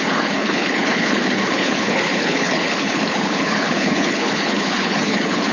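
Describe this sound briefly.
Tea-factory withering machinery running with a steady, even drone and whir: the withering-trough fans and the overhead leaf-spreading carriage that feeds green leaf into the trough.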